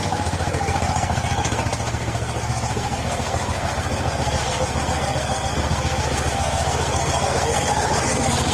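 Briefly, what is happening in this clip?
BMW R90/6 air-cooled flat-twin pushrod engine running at idle with one rocker cover off and its valvetrain exposed. The owner hears a tick, tick, tick on this cylinder that the other side does not have: top-end noise left after a recent top-end refresh.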